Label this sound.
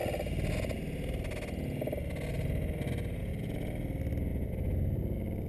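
RC airplane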